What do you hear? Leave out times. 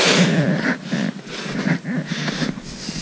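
Boots crunching on packed snow in a steady walking rhythm, with trekking poles planting in the snow and the hiker breathing hard.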